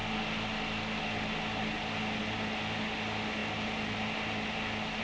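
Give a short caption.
Steady low hum with several fixed tones over an even hiss, unchanging throughout: the background noise of an old film soundtrack.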